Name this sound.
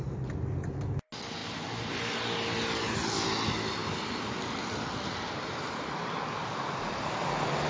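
road traffic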